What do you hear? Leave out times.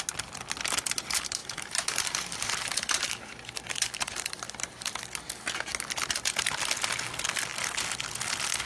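Plastic snack packaging crinkling as a resealable zip bag is opened and small plastic-wrapped crackers are handled.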